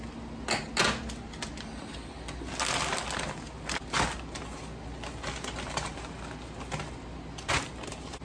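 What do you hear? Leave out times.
Plastic bags crinkling and rustling as frozen breaded chicken cutlets are handled and put into vacuum-sealer bags, with scattered sharp clicks and knocks of the frozen pieces.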